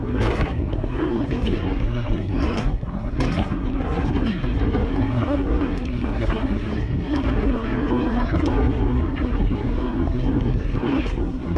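Wind buffeting an action camera's microphone and mountain bike tyres rolling fast on packed dirt singletrack, with scattered sharp clacks and rattles from the bike over bumps.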